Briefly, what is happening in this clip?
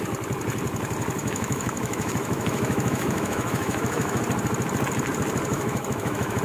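Small motorcycle engine running steadily as the bike rides along a dirt track.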